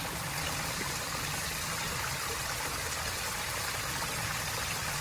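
Steady running water trickling into a garden pond, most likely the pond filter's return flow, with no distinct events.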